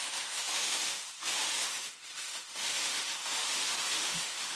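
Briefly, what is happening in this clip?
Clear plastic bag crinkling and rustling as a juicer part is handled inside it.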